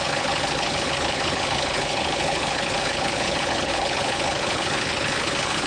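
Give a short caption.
An engine running steadily at idle.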